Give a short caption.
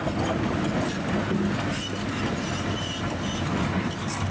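Caterpillar 963D track loader working under load.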